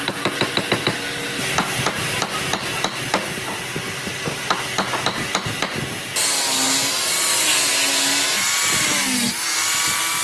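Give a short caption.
Woodworking tools on wood.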